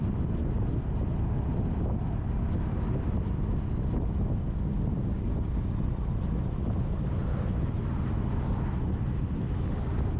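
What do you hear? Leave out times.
Harley-Davidson Sportster 1200 Custom's air-cooled V-twin running under way at a fairly steady cruise, its low exhaust note rising and falling a little in pitch.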